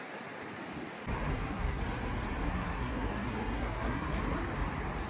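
Town street ambience with traffic noise. About a second in it jumps louder, and a deep low rumble comes in and stays steady.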